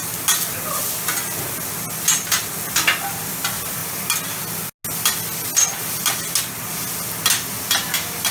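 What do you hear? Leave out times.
Metal spatulas scraping and clacking irregularly on a Mongolian barbecue flat-top griddle as food is stir-fried, over a steady sizzle and a low hum.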